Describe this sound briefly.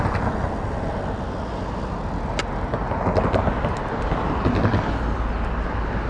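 Wind rushing over the microphone of a camera on a moving road bike, with road noise and cars swelling past several times.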